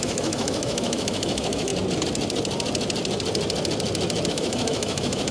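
Electromechanical teleprinter running, printing and punching paper tape at the same time: a fast, even mechanical clatter.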